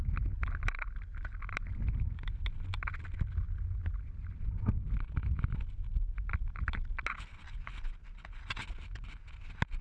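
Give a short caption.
Wind buffeting the microphone of a bicycle descending a road at speed, with many irregular clicks and rattles from the bike over the asphalt.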